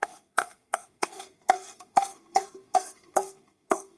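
A metal spoon knocking against the inside of a stainless steel bowl, about three sharp clinks a second with a short ring after each, to loosen set jelly cubes out of it. The knocks stop a little before the end.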